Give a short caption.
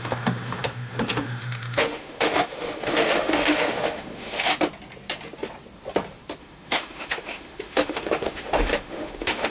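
A VHS cassette and VCR being handled and loaded: a long, irregular run of sharp plastic clicks and knocks.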